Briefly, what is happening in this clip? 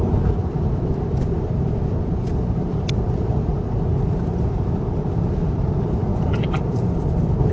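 Steady road and tyre noise inside a Tesla electric car's cabin cruising on the highway at about 70 mph, with no engine sound. A few faint clicks come through.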